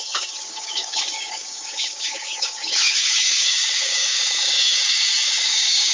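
Handheld circular saw spinning up about two and a half seconds in and cutting through a wooden board with a steady high whine, then winding down near the end. Before it come light knocks and scrapes of the board being handled.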